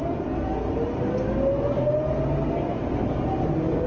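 Tokyu 9000 series commuter train heard from inside the car, accelerating: the GTO-VVVF inverter and traction motors give a tone that rises in pitch, drops back and climbs again, over a steady rumble of wheels on rail.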